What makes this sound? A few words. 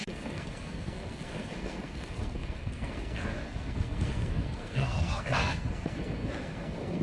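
wind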